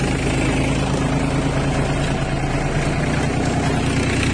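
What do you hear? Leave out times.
Farmtrac 45 tractor's three-cylinder diesel engine running steadily under load, driving a 7-foot Shaktiman rotavator through the soil.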